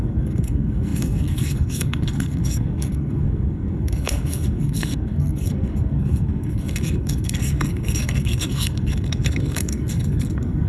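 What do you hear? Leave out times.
Light clicks and scrapes, scattered throughout and a few sharper ones among them, over a steady low background rumble.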